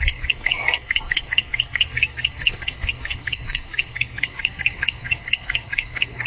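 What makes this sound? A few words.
cricket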